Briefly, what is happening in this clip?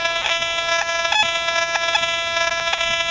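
Metal detector audio from a 6x10 double-D search coil.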